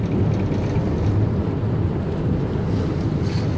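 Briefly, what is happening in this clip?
Steady wind rumble on the microphone, mixed with water rushing and splashing at the stern of a sportfishing boat under way, and the boat's engines running underneath.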